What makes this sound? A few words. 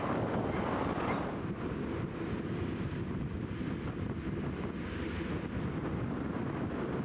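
wind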